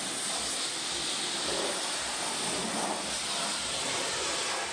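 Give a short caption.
Pressure washer jet spraying water onto a car's bodywork, wheel and door jamb: a loud, steady hiss of spray with splashing.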